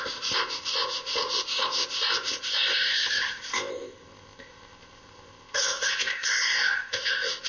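Toddler laughing hard in quick runs of high-pitched, falling 'ha' syllables, breaking off for about two seconds midway, then laughing again.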